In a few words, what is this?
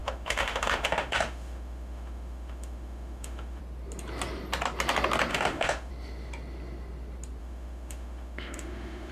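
keyboard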